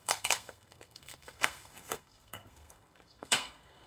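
A plastic bag wrapped around a cordless trimmer battery crinkling as it is handled, in a few short, separate rustles, the loudest near the end.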